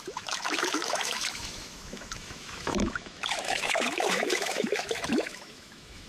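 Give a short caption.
Splashing of a hooked sooty grunter thrashing at the surface of shallow water as it is landed by hand, in two bouts.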